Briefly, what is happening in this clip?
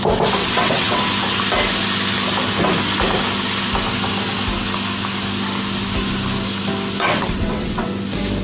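Chopped vegetables and garlic sizzling in hot olive oil in a non-stick frying pan, stirred with a spatula that clicks against the pan now and then.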